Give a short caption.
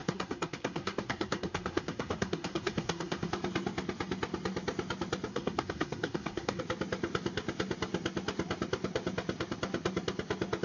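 Baker Uniflow 23-90 steam traction engine running under heavy load on a Prony brake, with rapid, even exhaust beats that hold steady throughout.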